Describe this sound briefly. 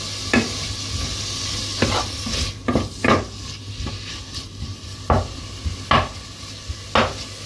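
Bacon sizzling in a hot pan, a steady high hiss, while a utensil stirs it, giving several sharp knocks and scrapes against the pan.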